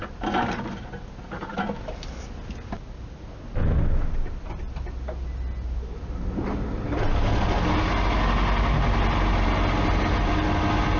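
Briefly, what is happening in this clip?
Scattered clicks and knocks and a single heavy thump.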